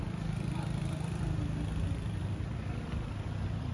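A motorbike engine running close by over street traffic noise, its hum strongest in the first two seconds.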